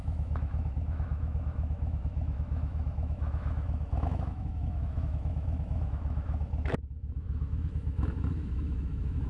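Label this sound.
motorcycle engine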